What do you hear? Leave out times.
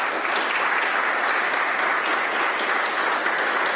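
An audience applauding.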